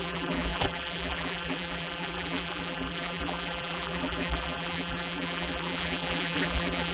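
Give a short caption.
The Todtnau Waterfalls cascading down a rock face: a steady rush of falling water.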